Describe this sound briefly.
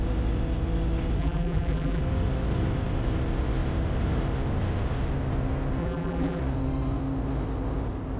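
A vehicle driving along a road: engine running under steady road noise.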